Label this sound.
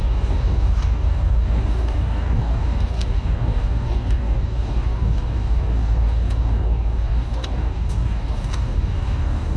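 vehicle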